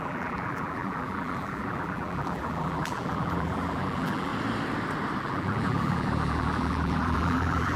Contención Island Day 48 inner southeast - Walking to the sounds of Contención Island Day 48 Sunday February 21st
Snatches of talk as people run
walk
and wait to cross
Fathers push buggies
of sleeping babies
The runners wait
check their time
hands on knees
Jackdaws explore
a chimney
21 February 2021, ~10:00